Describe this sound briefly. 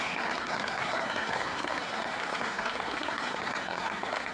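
Audience clapping steadily in applause.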